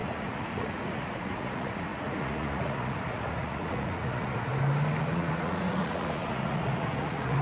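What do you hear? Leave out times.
Chevrolet Camaro ZL1's supercharged 6.2 L V8 accelerating along the road, its note rising in pitch through a couple of gear changes.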